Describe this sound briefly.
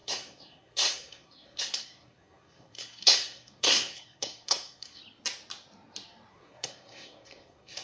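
Adhesive tape being pulled off the roll and pressed down, in irregular rasping strips with sharp handling clicks in between.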